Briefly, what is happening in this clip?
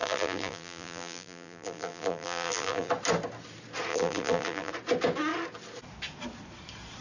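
A screw being driven into the plastic grill trim and its mount, rubbing and squeaking in short spells with scattered clicks, as the trim is fastened just enough to hold it in.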